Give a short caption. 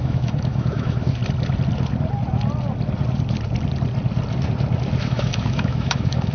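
Boat engine running steadily at low speed, a constant low hum.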